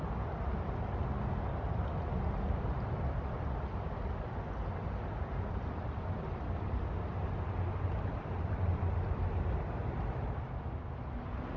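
A shallow forest river flowing over a rippled bed: a steady rushing of water with a deep rumble underneath.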